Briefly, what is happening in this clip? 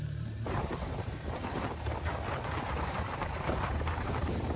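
A boat's motor starting and the boat getting under way: two short beeps, a click.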